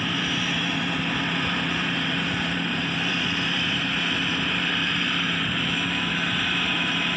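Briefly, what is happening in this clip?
A Kaset Pattana 'Ngoen Mee' rice combine harvester, powered by a Hino diesel engine, runs steadily under load while harvesting lodged rice. It makes a continuous engine and machinery drone that stays even throughout.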